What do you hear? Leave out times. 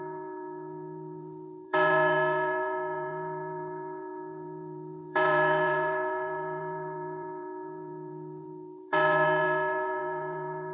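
A church bell tolling.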